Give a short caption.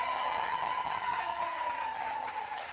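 Audience clapping and cheering.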